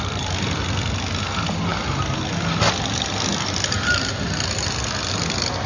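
Distant machinery running with a steady low drone, and a single sharp click about three seconds in.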